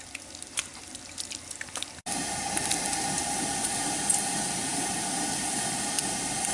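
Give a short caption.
Bacon sizzling and crackling on a griddle over a Coleman camp stove, with the burner hissing underneath.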